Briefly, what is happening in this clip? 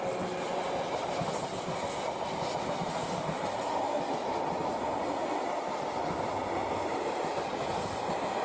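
Freight train's wagons rolling steadily past on the line, a long continuous rumble of wheels on rail with occasional sharp clicks over the rail joints.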